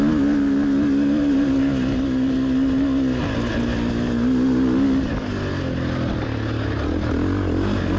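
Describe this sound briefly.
Onboard dirt bike engine running hard over sand, its pitch rising and falling continuously as the rider works the throttle.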